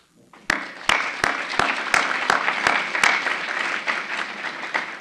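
Audience applause that swells and then fades out near the end. For the first few seconds one person's louder claps sound close to the microphone, about three a second, over the crowd's clapping.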